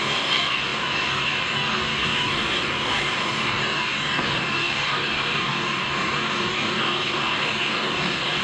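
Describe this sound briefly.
Large sawmill band saw running steadily while boards of soft timber are pushed through it and ripped into planks: a continuous, even mechanical sound with several steady high tones and no break.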